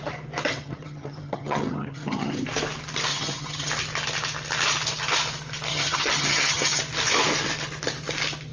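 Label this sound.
card pack wrapper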